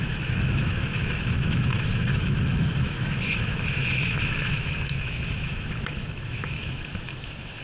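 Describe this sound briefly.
Mountain bike rolling over a gravel track: a steady rumble of tyres on loose stones, with sharp clicks and knocks as the bike rattles over the gravel.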